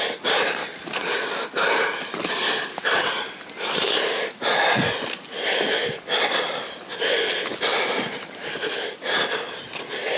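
Walking through forest undergrowth: footsteps about twice a second, with plants and clothing rustling.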